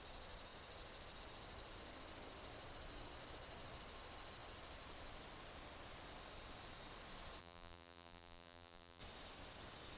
Le Parc du Confluent, Rte de Lacroix - Falgarde, 31120 Portet-sur-Garonne, France - Le Parc du Confluen
cicada, walker, wind in the trees
Captation : ZOOM H6